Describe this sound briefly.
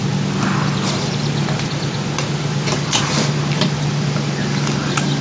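Scattered light clicks and taps as rubber loom bands are stretched onto the plastic pegs of a Rainbow Loom with a hook, over a faint steady low hum.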